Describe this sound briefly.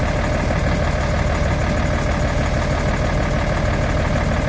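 Large diesel engine running steadily at a low, even idle.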